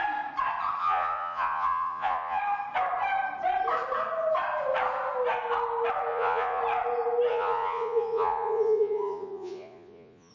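Several shelter dogs barking and yipping rapidly in their kennels, with one dog holding a long howl from about three and a half seconds in that slowly sinks in pitch until about nine and a half seconds in. The barking drops off briefly, then starts again near the end.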